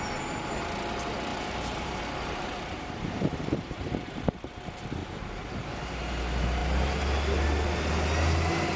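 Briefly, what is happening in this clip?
City buses in street traffic.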